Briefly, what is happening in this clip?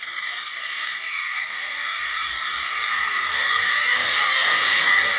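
Zip line trolley's pulley wheels running along the steel cable.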